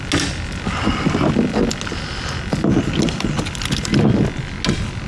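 Clicks and knocks of a sand trout being unhooked with pliers and a fish grip over a plastic kayak deck, with a few short low-pitched sounds mixed in. The sharpest knock comes about two and a half seconds in.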